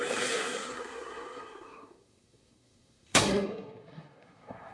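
A long, breathy exhale for about two seconds, then a single sharp shot from a .30-06 rifle about three seconds in, dying away within half a second.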